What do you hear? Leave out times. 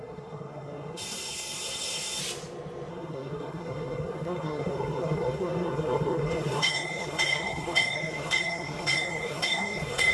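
Diesel locomotive of the Cape Cod Central dinner train running at the platform.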